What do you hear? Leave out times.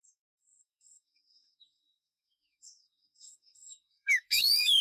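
Oriental magpie-robin calling, given as a female's breeding-season call that draws a male.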